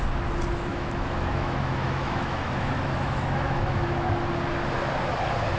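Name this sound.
ambient noise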